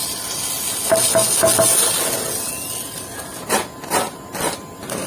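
Four quick metallic clinks with a short ring, from utensils against a frying pan, then a knife crunching through crisp toasted bread in a series of short crackly strokes.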